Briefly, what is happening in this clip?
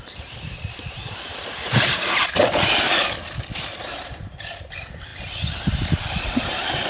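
Arrma Typhon 6S RC buggy racing laps on a grass and dirt track: its brushless motor whines in repeated throttle bursts, rising and fading as the car comes near and moves away, with its tyres tearing through the dirt.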